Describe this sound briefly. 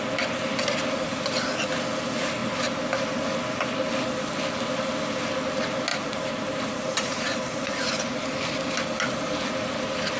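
A spatula scraping and tapping irregularly against a metal frying pan as ground meat and vegetables are stirred, over the faint sizzle of the meat frying. A steady low hum runs underneath.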